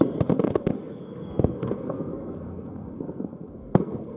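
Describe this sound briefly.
Aerial fireworks shells bursting.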